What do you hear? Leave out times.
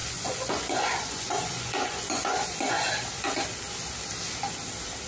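Diced bell peppers, carrots and onion sizzling while being sautéed in hot oil in a kadhai, stirred with a metal spoon that scrapes and knocks against the pan in irregular sharp clicks.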